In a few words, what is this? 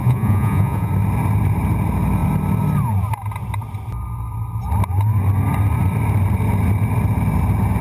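boat engine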